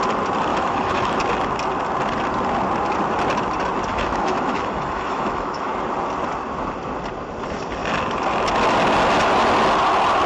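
Steady road and engine noise of a car driving, picked up by an in-car dash camera. It grows louder about seven and a half seconds in and cuts off abruptly near the end.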